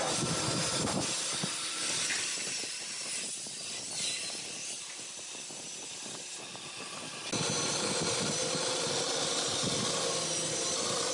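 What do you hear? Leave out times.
Woodworking tool noise on wood.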